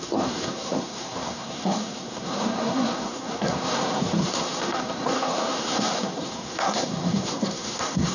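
Cardboard box holding a coffee machine being handled and tipped: rustling and scraping of cardboard with several knocks, the sharpest about six and a half seconds in.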